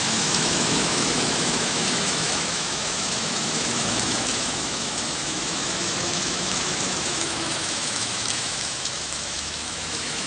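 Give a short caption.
Heavy rain falling steadily on a flooded street, with the hiss and splash of cars and buses driving through standing water.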